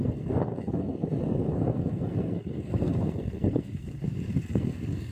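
Wind buffeting the microphone in irregular gusts, a loud low rumble that swells and drops.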